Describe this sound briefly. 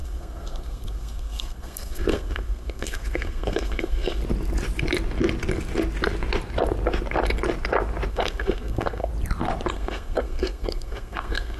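Close-miked eating of ice cream cake: soft bites and chewing with small crunches, and a metal fork cutting into the cake and scraping the board.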